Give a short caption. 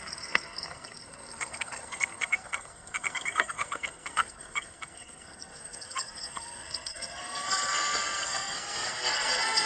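Electric motor and propeller of a Flightline 1600mm Spitfire MkIX radio-control model whining as it taxis. The whine rises in pitch and grows louder as the model approaches.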